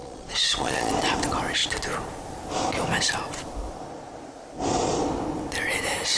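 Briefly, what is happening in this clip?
Whispered speech: a voice whispering several short phrases with brief pauses between them.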